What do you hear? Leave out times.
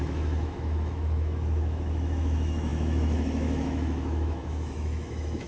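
A train running through a station: a loud, steady low rumble.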